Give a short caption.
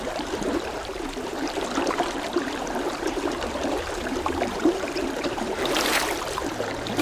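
Slow river water flowing gently, with faint trickling and gurgling.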